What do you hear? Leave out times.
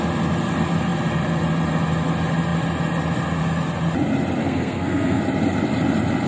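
Compact rice combine harvester's engine running steadily under load.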